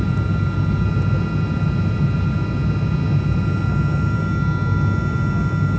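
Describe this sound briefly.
Cabin noise of a high-wing turboprop airliner descending on approach: a steady low drone from the engines and propellers with several steady high whining tones over it.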